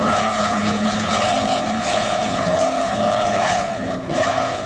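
Twin outboard motors of an offshore racing powerboat running flat out, a steady engine note with small rises and dips over the hiss of wind and spray.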